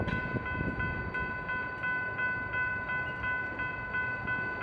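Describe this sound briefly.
Freight train tank cars rolling past, their steel wheels clacking irregularly over the rail joints under a steady rumble. A steady high squeal rings over it throughout.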